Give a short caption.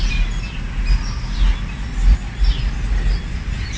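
Birds chirping: many short, high, sweeping calls repeated throughout, over a steady low rumble of wind on the microphone.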